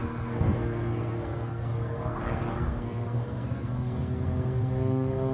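Piston engine and propeller of an aerobatic plane in flight, a steady pitched drone that rises slowly in pitch over the last couple of seconds as the plane dives.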